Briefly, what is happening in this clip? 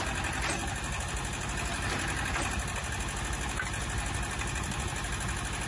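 Gutbrod 2600 DAS compact tractor's engine running steadily while it powers the Geo BH5R rear backhoe.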